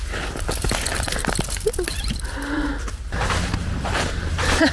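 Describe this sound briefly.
Footsteps crunching through fresh snow while walking a dog on a leash, over a steady low rumble.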